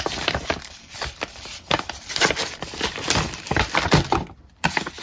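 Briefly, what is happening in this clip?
Paper gift wrapping rustling and crinkling as a package is handled and opened, with irregular knocks and clicks as a heavy plastic-wrapped sticker album is pulled out against a cardboard box.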